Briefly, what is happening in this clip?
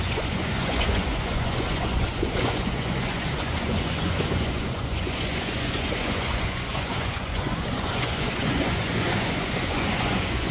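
Small waves washing onto a sandy beach in a steady hiss.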